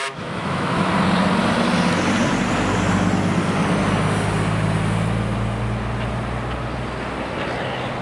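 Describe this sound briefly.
Heavy truck diesel engines pulling past one after another, swelling and fading several times.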